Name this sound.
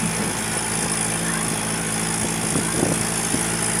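road train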